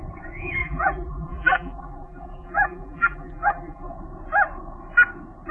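Gulls calling: a string of about ten short calls, each rising and falling in pitch, coming every half second to second.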